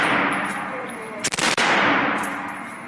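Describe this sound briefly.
Gunfire from a rifle and a submachine gun in an indoor shooting range.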